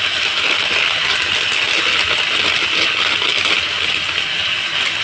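Chicken pieces and spice masala frying in oil in a pan: a steady sizzle with many fine crackles.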